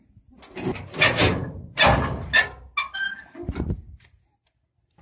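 Steel engine cover of a Volvo EC210 excavator being swung open: a loud rattling scrape of the metal panel, a brief squeak about three seconds in, and a thud near four seconds as it comes to rest.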